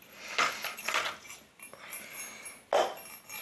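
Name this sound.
cat toy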